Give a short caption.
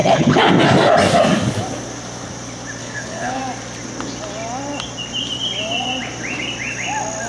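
Dusk bush ambience: a steady high insect drone and repeated short rising-and-falling calls.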